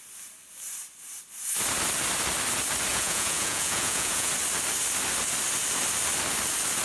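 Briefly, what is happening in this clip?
Pressure cooker whistle: steam blasting out from under the lifted weight valve.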